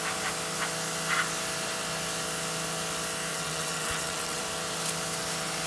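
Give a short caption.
A steady low hum made of several even tones, like a nearby machine running.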